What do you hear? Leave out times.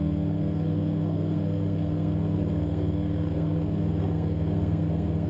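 Xenon IV gyroplane's engine and pusher propeller at takeoff power, heard from inside the enclosed cockpit during the takeoff roll and lift-off. A loud, steady drone whose pitch holds even throughout.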